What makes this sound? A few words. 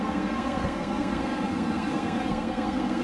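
wind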